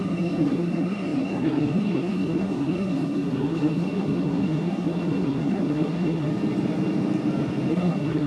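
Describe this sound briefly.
Steady jet-engine and airflow noise inside the cabin of a Boeing 737-500 in its climb, from its CFM56-3 turbofans, with a faint high steady whine above it.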